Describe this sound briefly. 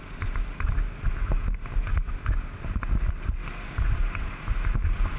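Dirt bike engine running while riding along a dirt road, heard from a helmet-mounted camera, with frequent irregular thumps and buffets over the engine sound.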